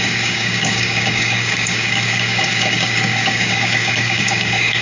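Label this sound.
water tap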